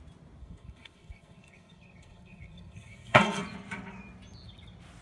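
A single loud clank from the steel retort drum's lid being handled, about three seconds in, ringing briefly as it fades. Faint bird chirps before it.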